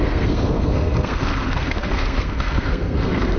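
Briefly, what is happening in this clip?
Wind rushing over the onboard camera microphone of a mountain bike riding fast down a dirt trail. It is a loud, steady, distorted rush of noise, heaviest in the low end, with the ride's rumble mixed in.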